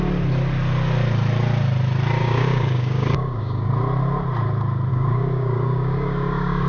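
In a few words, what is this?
vehicle engine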